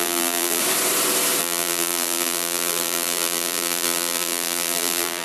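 Engine fed by a Predator carburetor running hard at steady high revs under load on a test stand. Its sound drops suddenly about five seconds in as it comes off the pull.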